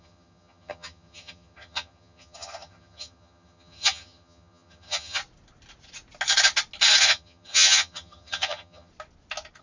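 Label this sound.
power drill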